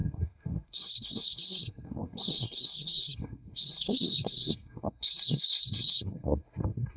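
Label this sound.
dog whistle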